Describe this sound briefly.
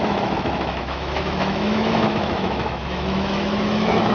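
Wood chipper machine running.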